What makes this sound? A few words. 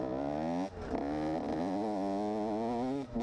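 dirt bike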